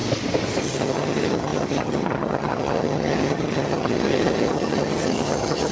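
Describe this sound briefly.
Freight train tank cars and covered hoppers rolling past close by: a steady rumble of steel wheels on rail, with many quick knocks and clanks from the wheel trucks.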